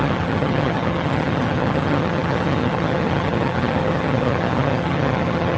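Background ventilation fan running: a steady low hum with an even hiss that does not change.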